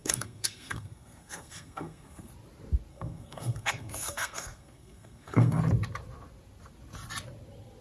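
Soft handling noise from a small plastic cylindrical speaker: fingertips rubbing a paper sticker onto its shell with scattered light rubs and clicks, then the speaker being lifted and turned. A little past halfway comes the loudest part, a low knock and scrape as it is handled and set down.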